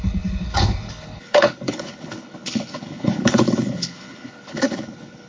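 Cordless drill-driver running in quick pulses, driving a screw into the wall to fix a pipe clip, stopping about a second in. Then a sharp click and scattered light clicks and rubbing as the copper pipe is handled and pressed into its clips.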